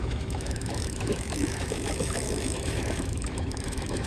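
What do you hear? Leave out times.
Fishing reel clicking irregularly as a hooked kingfish is reeled in, over a steady wind rumble on the microphone, with light splashing from the fish at the surface.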